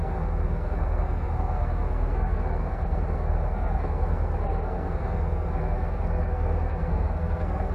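Tractor engine running steadily as the tractor drives, heard from inside the cab as a continuous low drone.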